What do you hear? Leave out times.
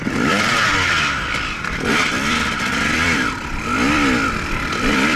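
KTM 250 dirt bike engine revving hard and dropping back over and over as the bike is ridden at race pace around a motocross track.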